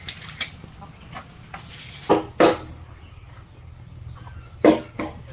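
A steady high-pitched insect trill, like crickets, with three pairs of sharp knocks at uneven intervals, the loudest pair near the middle.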